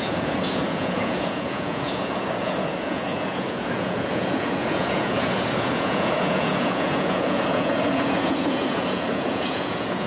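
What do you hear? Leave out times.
A CSX intermodal train's double-stack container well cars rolling past, a steady rumble of wheels on rail with scattered clicks and a few high-pitched wheel squeals that come and go.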